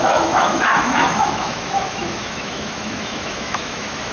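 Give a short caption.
Steady, high-pitched drone of a summer insect chorus.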